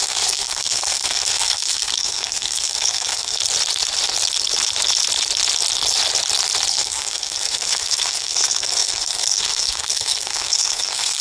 개미 집_Large black ants nest
(No ants nor humans were killed or injured during the making of this recording!)